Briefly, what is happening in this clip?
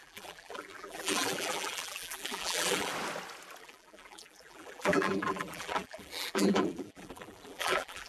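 Water splashing with a string of sharp, irregular knocks and slaps, about ten in all, as a stick is jabbed into the stream along the bank to scare fish out of their holes.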